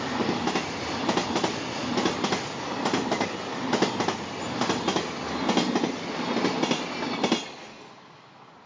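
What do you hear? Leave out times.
Loaded container flatcars of a freight train rolling past at speed: a steady, loud clickety-clack of wheels running over the rail joints with a regular, rapid beat.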